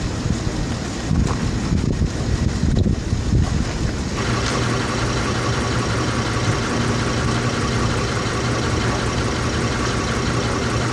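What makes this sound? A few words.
engine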